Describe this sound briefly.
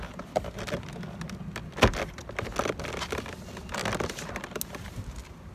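Plastic interior door trim around the mirror mount being handled and pressed into place: rustling and scraping of plastic.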